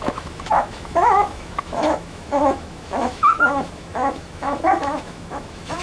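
Newborn Brittany spaniel puppies whimpering and squeaking: short, high, wavering cries, about two a second.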